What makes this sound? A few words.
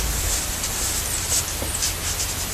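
paintbrush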